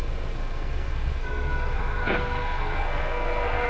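Low rumble of a car and its surroundings heard through a dashcam. A steady high tone comes in about one and a half seconds in, and there is one sharp click about two seconds in.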